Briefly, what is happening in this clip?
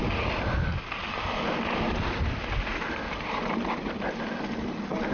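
Mountain bike rolling fast down a dry dirt and gravel singletrack: the tyres keep up a steady rough crunch, and the bike knocks over bumps and rocks again and again, with wind rushing over the camera microphone.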